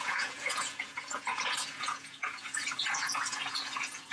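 Warm water trickling and dripping faintly from a glass measuring jug into a mixing bowl, in small irregular splashes.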